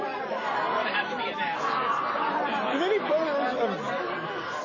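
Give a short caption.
Many people talking at once: loud, overlapping chatter of a crowd of voices.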